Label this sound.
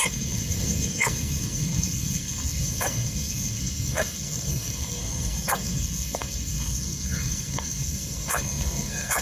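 coucal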